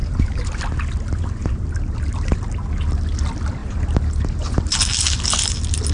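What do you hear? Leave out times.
Water sloshing and trickling at the shoreline over a steady low rumble.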